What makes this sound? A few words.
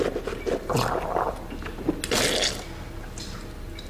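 toothbrush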